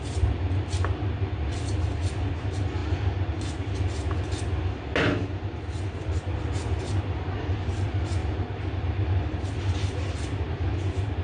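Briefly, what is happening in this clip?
Kitchen knife slicing fresh ginger on a plastic cutting board: scattered knocks and taps of the blade on the board over a steady low hum.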